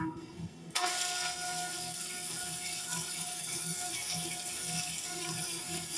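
Electric arc welding: the steady crackling buzz of the welding arc, which is off for the first second and strikes back up abruptly about a second in, then runs on evenly.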